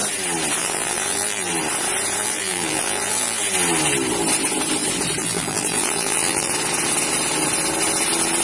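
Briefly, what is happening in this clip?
Two-stroke underbone motorcycle engine, a road-race-tuned Yamaha F1ZR, revving hard. Its pitch swoops up and down again and again.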